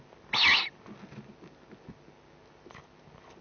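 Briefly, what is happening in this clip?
Eurasian eagle-owl chicks giving their food-begging calls.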